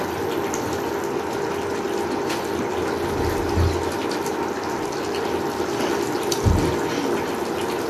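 Sauce simmering in a pan on a cooktop: a steady bubbling, watery hiss over a low hum, with faint clicks and two low thumps about three and a half and six and a half seconds in.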